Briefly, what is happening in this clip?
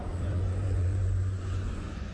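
Street traffic.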